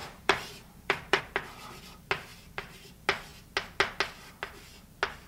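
Chalk writing on a blackboard: about a dozen light, sharp taps and short strokes at an uneven pace as a word is written.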